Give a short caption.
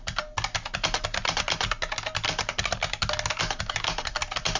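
Continuous typing on an IBM Model M15 Adjustable keyboard with buckling-spring switches.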